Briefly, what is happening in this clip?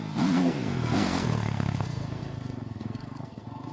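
Motocross bike engine under hard throttle.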